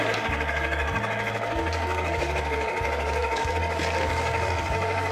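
Electric ice cream freezer's motor running and churning the canister, a steady whirring hum with a low throb repeating a little faster than once a second. It is at full speed, the mix not yet thick enough to make it lug.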